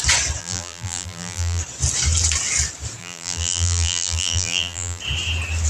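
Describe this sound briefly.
Monitor lizard pushing its snout through dry leaf litter and debris while foraging: a stream of irregular rustles and crackles, with a low rumble underneath.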